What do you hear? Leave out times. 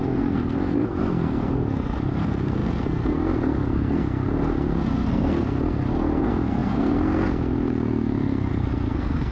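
Dirt bike engine heard up close from the bike being ridden, running continuously. Its pitch rises and falls as the throttle opens and closes, with short dips between pulls.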